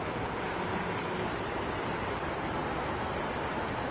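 Steady rushing of flowing floodwater, an even wash of noise that holds at one level throughout.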